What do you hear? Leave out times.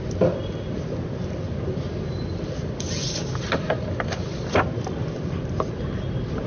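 Sheets of paper being handled at a desk: rustling and a scatter of small taps and knocks against the desk over steady room noise.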